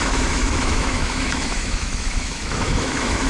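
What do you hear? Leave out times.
Mountain bike riding fast down a dirt trail: a continuous rush of wind on the camera microphone and tyres rolling over dirt and leaves, with the bike rattling over bumps.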